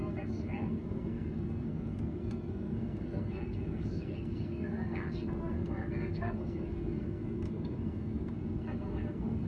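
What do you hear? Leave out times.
Steady jet engine and cabin drone inside an airliner taxiing.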